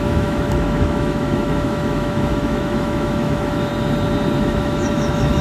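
Stationary Siemens Desiro Class 360 electric multiple unit humming steadily at a platform: its onboard electrical equipment gives a low rumble and several steady tones.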